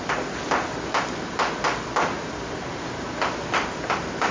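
Chalk tapping and scratching on a blackboard as someone writes: a string of short, sharp clicks, with a pause of about a second midway.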